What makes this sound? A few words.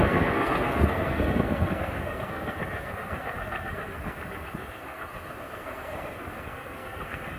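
train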